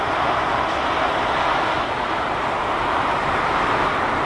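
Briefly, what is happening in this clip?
Jet engines of a taxiing Boeing 747-400 freighter, with four engines at low taxi thrust: a steady jet rush with a faint whine. The level steps up or down abruptly a few times.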